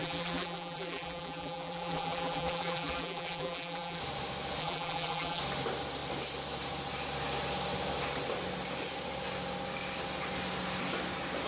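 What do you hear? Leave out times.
Automatic cap assembly machine running: a steady motor hum with a fainter whine above it, under a hiss and a stream of irregular clicks and clatter from its pneumatic stations and the caps moving along the feed rails.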